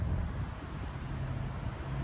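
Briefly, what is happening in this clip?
Road traffic noise with a low engine hum that comes and goes, and wind buffeting the microphone.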